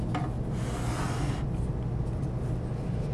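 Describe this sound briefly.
A painted doll-armoire door panel handled and rubbed against the armoire as it is set in place at the hinges.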